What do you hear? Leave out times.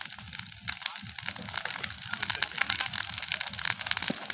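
Large bonfire of dry brush and branches crackling and popping steadily.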